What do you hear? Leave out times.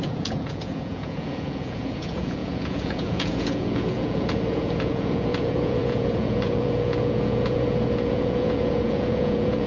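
Scania G460 truck's six-cylinder diesel engine running under load, heard from inside the cab, with a steady whining tone over its rumble.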